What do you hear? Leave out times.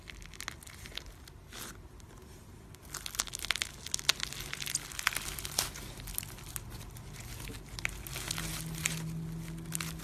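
Foam-bead slime (floam) being pressed, squeezed and stretched by hand, its foam beads crackling and crunching in quick clicks.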